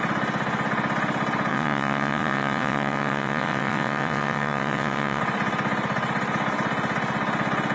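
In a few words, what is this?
drone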